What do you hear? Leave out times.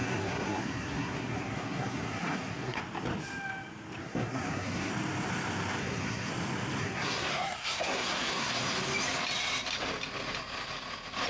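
Automated side-loader garbage trucks running on diesel.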